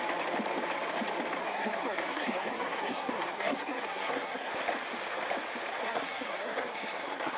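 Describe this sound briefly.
Automatic printing press running: a steady, dense mechanical clatter of many rapid clicks.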